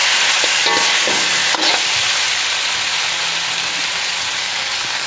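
Dungeness crab pieces sizzling in a hot wok while a metal ladle tosses them, with two sharp clicks of the ladle against the wok about one and two seconds in, then steady sizzling.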